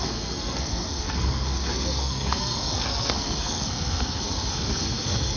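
Steady outdoor street ambience: insects buzzing in the trees over a low, constant rumble.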